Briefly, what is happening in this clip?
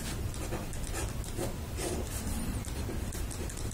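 Ballpoint pen scratching faintly on paper in short strokes, drawing lines and writing letters.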